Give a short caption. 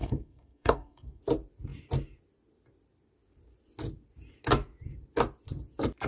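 Clear slime with glitter, sprinkles and flower beads being squeezed, poked and stretched by hand, giving irregular sharp clicks and pops.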